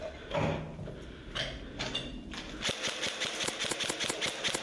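Airsoft rifle shooting: a few single shots, then a rapid string of about a dozen shots lasting roughly two seconds.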